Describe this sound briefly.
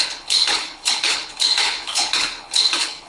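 Bottle-jack hydraulic shop press being pumped by hand.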